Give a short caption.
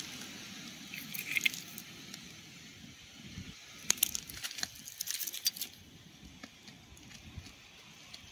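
Steady wind and surf noise on a pebble beach, with a few scattered sharp clicks of shells and stones knocking together as the beach drift is picked through.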